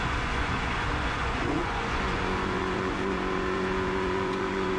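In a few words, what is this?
car engine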